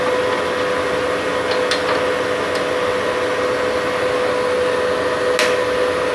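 Steady hum of a powered-up MultiPro inverter welder idling, its cooling fan running with a constant whine. A few light clicks and one sharper click near the end as the machine and its cables are handled.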